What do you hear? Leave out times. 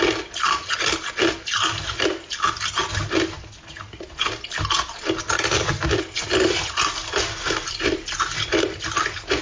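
Close-up crunching of hard frozen ice coated in matcha powder being chewed.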